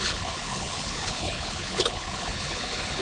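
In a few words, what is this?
ambience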